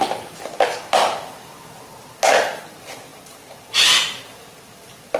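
A handful of sharp knocks and taps on a hard floor, irregularly spaced, with a short swishing rush about four seconds in.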